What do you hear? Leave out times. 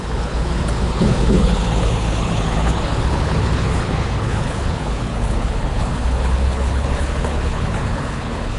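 Street traffic rumbling steadily.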